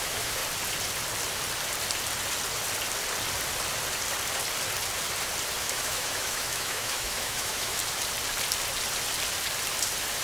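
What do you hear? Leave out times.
Steady rain falling, an even hiss with scattered drop ticks and no break.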